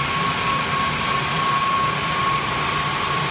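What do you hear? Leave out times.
Kärcher CBC rollover car wash drying blowers running steadily: a loud rush of air with a constant high whine.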